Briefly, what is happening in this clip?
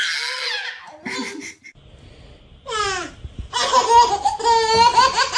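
A baby laughing in repeated high-pitched peals, with short pauses between bursts.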